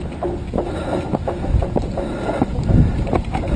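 Footsteps of a hiker climbing rough stone steps on a dirt trail, a short scuff or tap about every half second, over wind rumbling on the microphone.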